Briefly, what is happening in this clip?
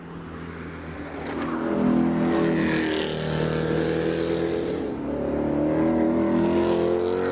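Ford Mustang Shelby GT350 prototype's flat-plane-crank V8 accelerating hard past on a race track.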